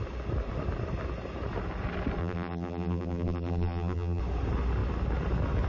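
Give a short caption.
Wind buffeting the microphone over a low, steady rumbling drone.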